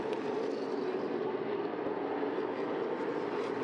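A pack of Super Late Model stock cars' V8 engines running at speed around an oval track, a loud, steady drone.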